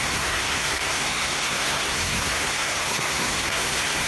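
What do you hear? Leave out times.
Steady rain falling on tree foliage.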